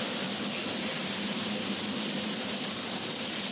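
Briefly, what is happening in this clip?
Steady loud hiss of welding-shop floor noise with a faint steady hum beneath it, broken by a few sharp metallic clicks.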